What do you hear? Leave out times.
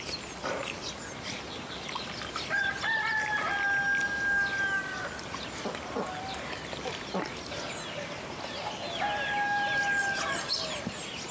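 Farmyard birds.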